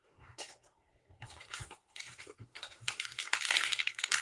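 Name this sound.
card pack wrapper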